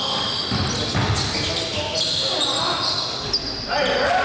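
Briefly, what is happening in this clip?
Basketball game sounds in an echoing gym: the ball bouncing on the hardwood floor and players' indistinct voices.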